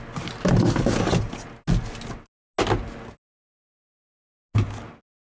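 Shrink-wrapped cardboard trading-card hobby boxes being picked up, slid and set down on a table. There is a run of knocks and scuffs, loudest in the first two seconds, then a few shorter single bumps.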